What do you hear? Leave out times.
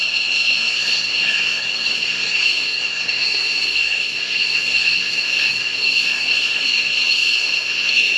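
Military jet engines running at ground idle, a loud steady high-pitched whine made of several pitches at once over a rushing noise.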